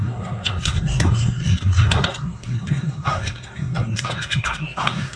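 Irregular light metal clicks and taps as the removed car AC compressor pulley and its bearing are handled.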